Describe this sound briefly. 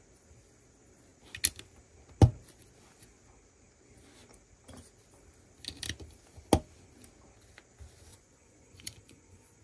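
Plastic Lego pieces being handled and pressed together: irregular sharp clicks and taps.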